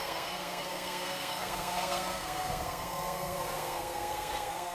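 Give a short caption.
Blade 350 QX quadcopter's brushless motors and propellers spinning up for takeoff.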